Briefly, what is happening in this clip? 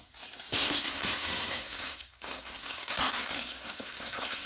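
Glossy gift-wrapping paper being torn and crumpled off a gift box by hand.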